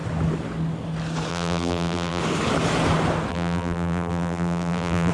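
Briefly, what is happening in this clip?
Small surf waves washing around a wader, with wind buffeting the microphone.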